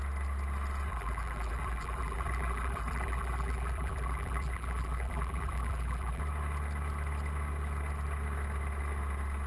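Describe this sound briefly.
250 cc sport motorcycle running at steady cruising speed, its engine note drifting slightly up and down, under a heavy low rumble of wind on the fairing-mounted camera.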